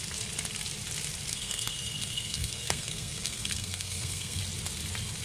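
Water at a full rolling boil in a steel pot, bubbling and crackling steadily, with two eggs hard-boiling in it.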